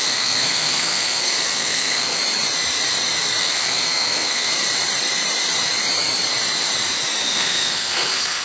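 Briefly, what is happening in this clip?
Electric motor and coaxial rotors of an Esky Co-Comanche RC helicopter in flight: a steady high whine over a hiss, wavering slightly in pitch with the throttle.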